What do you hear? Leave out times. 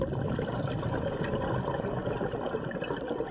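Scuba diver breathing through a regulator underwater.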